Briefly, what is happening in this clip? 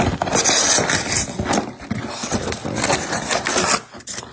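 Cardboard trading-card box being torn open by hand: the perforated flap ripping, with irregular rustling and sharp crackles of cardboard being handled.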